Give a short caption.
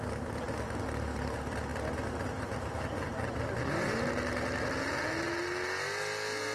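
Ford pulling pickup's engine idling.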